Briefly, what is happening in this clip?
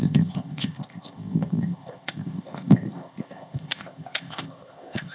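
Close-up eating of mango slices: wet chewing, biting and lip-smacking, with many sharp clicks throughout.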